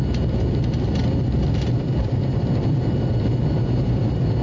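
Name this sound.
turboprop aircraft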